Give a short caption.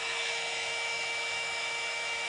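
Electric heat gun running steadily, its fan blowing with a constant whine as it heats heat-shrink tubing over a battery cell.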